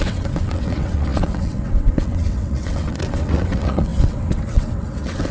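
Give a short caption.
Dry cement lumps being crumbled, with irregular sharp crackles and snaps and some scraping, over a steady low rumble.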